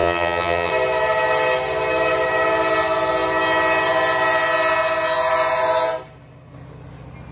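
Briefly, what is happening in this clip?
Diesel locomotive horn blowing long blasts over the rumble of a passing freight train.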